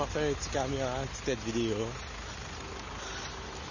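A man's voice talking for about two seconds over a steady low hum of road traffic, then the traffic hum alone.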